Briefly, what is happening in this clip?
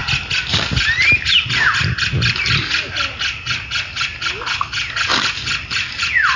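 Paddy-field ambience: many short falling chirps over a fast, steady ticking trill, with a few sharp wet splashes of hands working in the mud.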